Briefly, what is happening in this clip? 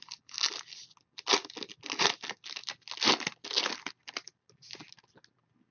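Foil trading-card pack wrapper being torn open and crinkled by hand.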